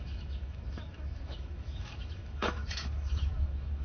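Metal parts of an old gas stove being handled: a few light clicks, then one sharp clank about two and a half seconds in with a softer knock just after, over a low steady rumble.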